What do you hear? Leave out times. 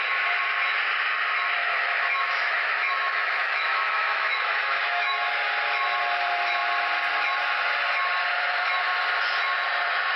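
Onboard sound systems of BLI Paragon 4 N scale EMD F3 model diesel locomotives playing diesel prime-mover sound through their tiny speakers, along with the model train running on the track. The sound is steady and thin, with no bass.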